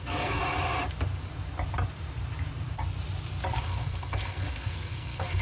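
Boiled potato chunks sizzling in hot oil and spices in a pan while being stirred with a wooden spatula, which scrapes and knocks against the pan now and then. The sound cuts off abruptly near the end.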